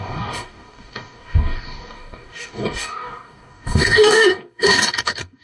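A man's short non-word vocal sounds, a loud one about three and a half seconds in and another just after, among rustling and a few knocks as he shifts about and handles the camera.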